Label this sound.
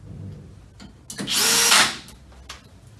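cordless drill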